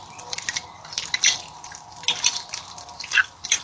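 Borax-free, glue-free slime squeezed and stretched between the hands, giving a series of small wet clicks and pops that start about half a second in.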